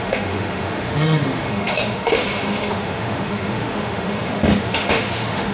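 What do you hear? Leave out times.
Metal spoon stirring and tossing a glass-noodle seafood salad in a stainless steel mixing bowl, with soft scraping and several sharp clinks of spoon on bowl, over a steady low hum.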